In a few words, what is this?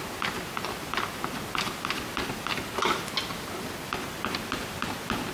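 tapping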